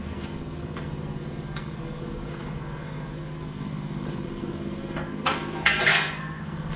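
A motor running with a steady hum. Light metallic clicks sound through it, and a short burst of hiss comes near the end.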